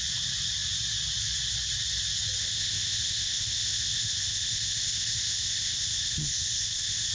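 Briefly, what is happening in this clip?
A chorus of insects buzzing steadily in a high-pitched drone that holds without a break.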